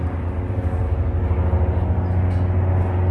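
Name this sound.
motor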